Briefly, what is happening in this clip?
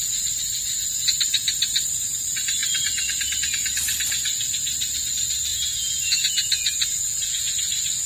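Forest ambience: a steady high-pitched insect drone.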